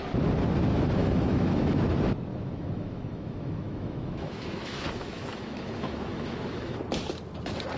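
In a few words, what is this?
car road noise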